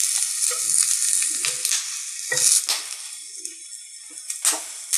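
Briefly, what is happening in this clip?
Tarako (salted pollock roe) frying in a thinly oiled frying pan, sizzling with a few pops.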